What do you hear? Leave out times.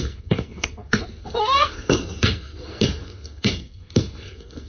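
Hand hammer striking fired clay bricks to break them into chips, sharp cracks of hammer on brick.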